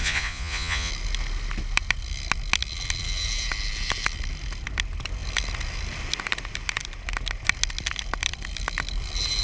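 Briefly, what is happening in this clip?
Trolling reel being cranked while reeling in a hooked fish: a dense, rapid clicking from the reel that runs on with short pauses. A steady low rumble sits underneath.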